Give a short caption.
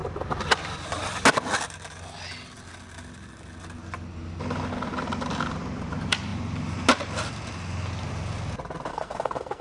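Skateboard wheels rolling on concrete and asphalt, with many sharp pops and clacks from the board's tail and from landings during flatground tricks.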